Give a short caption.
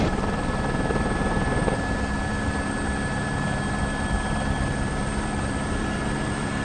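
Rally engines running steadily in race footage.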